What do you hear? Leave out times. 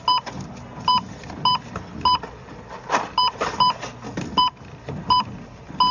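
Supermarket checkout barcode scanner beeping again and again as items are scanned in quick succession, about twenty short beeps, with the clatter and rustle of goods being handled in between.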